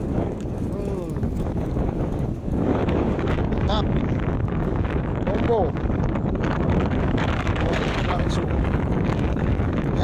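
Strong wind buffeting the microphone, a steady loud rush, with a person's voice heard briefly a few times.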